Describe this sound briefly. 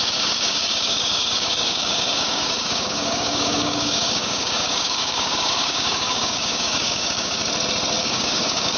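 Engine-driven homemade circular sawmill (gergaji srekel) running, its large blade ripping a very old teak log into planks with a continuous loud sawing noise. In the later part a steady whine rides over the noise.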